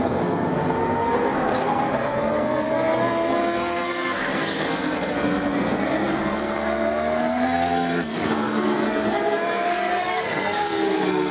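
Several racing sport motorcycles' engines running hard through a corner and past, loud, their overlapping tones repeatedly rising and falling in pitch.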